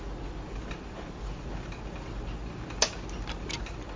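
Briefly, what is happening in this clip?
Steady low hum and rumble of moulding-press machinery running in the workshop.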